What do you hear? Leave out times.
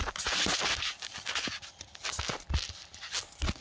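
Handling noise from a phone being moved about by hand.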